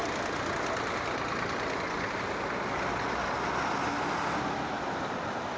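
Vintage farm tractor engines running steadily: a small old tractor passes close by, and a large four-wheel-drive tractor approaches.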